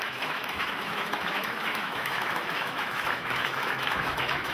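Audience applauding, steady clapping from many hands.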